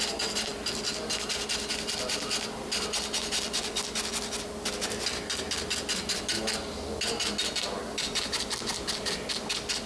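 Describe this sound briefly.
Chip brush scratching and rubbing as it dabs and strokes paint onto a ridged lamp base: a fast, irregular run of short brush strokes with a few brief pauses.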